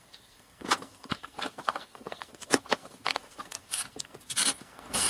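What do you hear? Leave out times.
Hands handling parts of a 50cc scooter: scattered clicks, knocks and short rattles.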